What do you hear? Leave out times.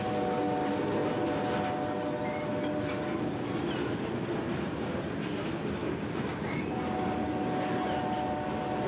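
Freight train of covered hopper cars rolling past at a grade crossing: a steady rumble of wheels on rail, with several stretches of drawn-out pitched squealing.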